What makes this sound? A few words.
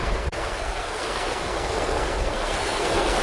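ocean waves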